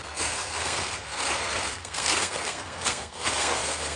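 Crumpled packing paper and plastic wrapping crinkling and rustling in uneven surges as a wrapped item is unwrapped by hand.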